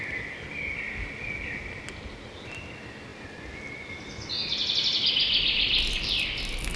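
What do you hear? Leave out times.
Birds chirping and singing in woodland.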